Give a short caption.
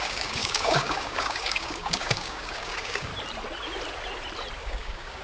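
Stream water running steadily.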